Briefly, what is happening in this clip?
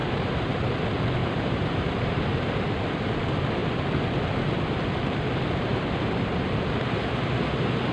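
Steady rushing of river water, an even, unbroken noise.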